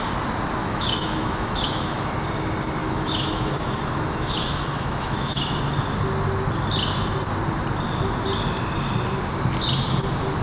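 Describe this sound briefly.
Woodland insect chorus: crickets keep up a steady high-pitched drone.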